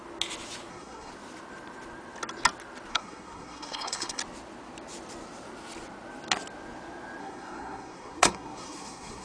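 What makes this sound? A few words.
sewing machine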